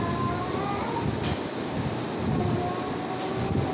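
Steady rumbling background noise with faint held tones, and a short click about one and a half seconds in.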